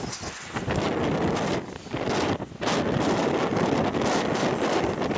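Wind buffeting the microphone: a loud, rough rushing noise that builds about half a second in, with two brief lulls a little past the middle.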